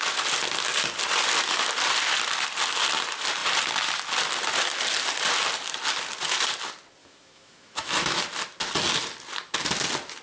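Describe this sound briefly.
Plastic crinkling as a wrapped roll of Marie biscuits is torn open by its tear strip and the biscuits are handled into a zip-top plastic bag.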